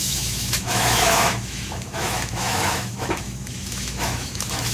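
MacBook Air's aluminium body being handled and turned over on the workbench: rubbing and scraping, coming in several bursts about a second long.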